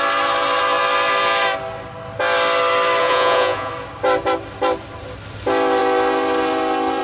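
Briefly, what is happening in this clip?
Diesel freight locomotive air horn sounding a multi-note chord in repeated blasts.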